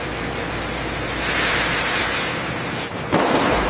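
Steady hiss, with a rush of noise that swells and fades about one and a half seconds in, then a sudden sharp crack about three seconds in, followed by more hiss.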